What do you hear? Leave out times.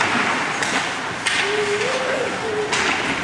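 Ice hockey play: skate blades scraping the ice under a steady rink din, with several sharp clacks and knocks of sticks and puck against the boards.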